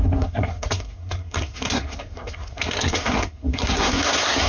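Paper quilt-pattern packets being handled and shuffled: a run of light taps, clicks and rustles, with a longer rustle about three and a half seconds in.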